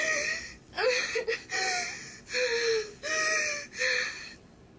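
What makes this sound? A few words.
girl gasping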